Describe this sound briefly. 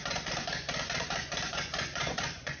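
1922 Fordson tractor's four-cylinder engine running in fast, even firing pulses. The engine has been revived after some 80 years of sitting and is smoking heavily.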